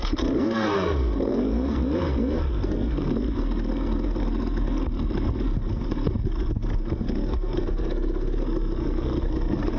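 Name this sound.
motorcycle engine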